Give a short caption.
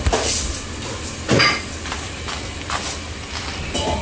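Light rustling and scattered small clicks and knocks as a dog and a kitten shift about on a cushion and a cat wand toy with a plastic streamer is jiggled over them.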